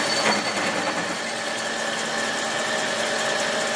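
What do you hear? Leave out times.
Old belt-driven metal lathe running steadily with a constant hum while a cutting tool turns a metal tube.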